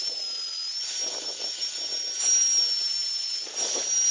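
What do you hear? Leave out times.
Right-angle grinder running with a high whine whose pitch dips and recovers as it bears on an aluminum casting.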